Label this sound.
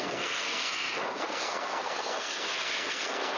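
bus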